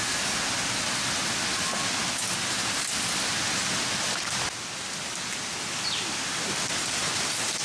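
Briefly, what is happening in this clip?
Rustling and crackling as a person pushes on foot through dense ferns, leafy undergrowth and dry leaf litter.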